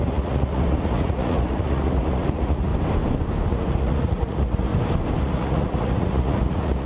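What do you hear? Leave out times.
Kawasaki ZZR motorcycle cruising at a steady speed, its engine note holding nearly even and wandering only slightly up and down, under heavy wind and road noise on the bike-mounted camera.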